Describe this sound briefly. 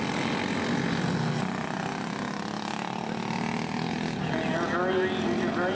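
Jr Champ caged dirt karts racing on a dirt oval, their small engines running continuously at racing speed as the pack laps the track.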